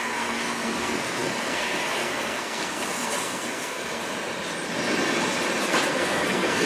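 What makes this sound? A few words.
freight train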